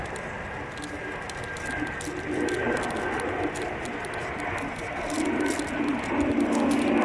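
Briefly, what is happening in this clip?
Electric scooter riding along a forest track: a thin steady motor whine over the rumble and rattle of the wheels.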